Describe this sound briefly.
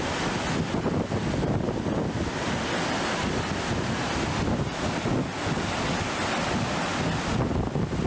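Loud, steady rush of water from a FlowRider surf simulator, its pumped sheet of water pouring up the wave surface, with wind buffeting the microphone.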